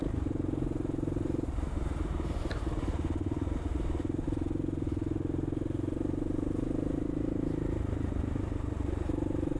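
Motorcycle engine running steadily under way, heard close up from the rider's seat. The engine note dips briefly a few times.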